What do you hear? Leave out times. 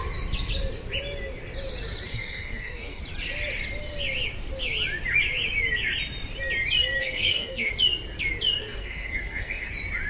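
Dawn chorus: many songbirds singing at once, a dense overlap of quick chirps and trills, with fainter lower arched notes underneath.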